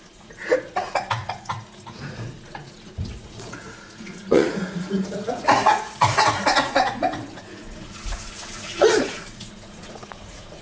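Kitchen tap running into a steel sink while a man bent over it coughs and splutters in several harsh bursts, the longest run in the middle, as he tries to clear a mouthful of dry cinnamon.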